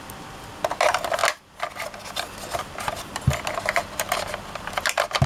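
Small plastic clicks and taps of a vintage Kenner A-Wing Fighter toy being handled as an action figure is pressed down into its cockpit, with a quick cluster of clicks about half a second in and scattered lighter clicks after.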